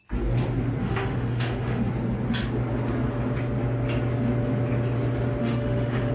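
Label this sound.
clothes dryer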